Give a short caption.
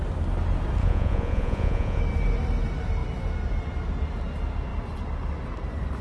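City street traffic led by a double-decker bus driving past close by: a steady deep rumble.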